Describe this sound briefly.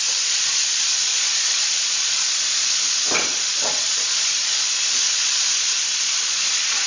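Chicken thighs and smoked bacon sizzling in a stainless steel skillet: a steady frying hiss.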